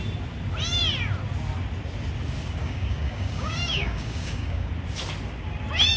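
Kittens meowing: three short, high-pitched meows about two to three seconds apart, each rising and then falling in pitch.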